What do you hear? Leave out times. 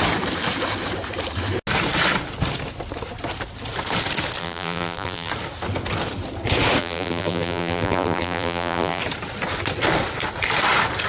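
Dry leaves rustling and crinkling irregularly as they are handled, with a few sharp knocks.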